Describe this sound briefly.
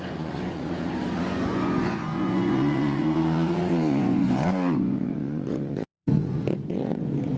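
Small motocross dirt-bike engines revving hard as they race, pitch rising and falling with throttle.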